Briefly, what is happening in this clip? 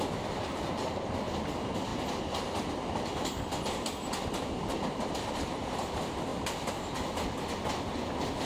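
New York City subway train running along a steel bridge: a steady rumble with a dense, rapid clatter of wheels over rail joints. It is heard from a car moving alongside, with the car's own road noise mixed in.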